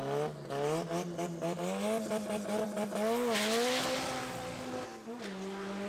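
Turbocharged VW Golf Mk1 drag car with an ABF four-cylinder, its engine revving at the start line, then launching about three and a half seconds in with a burst of tyre noise. It accelerates hard away, the engine note dropping twice as it shifts up.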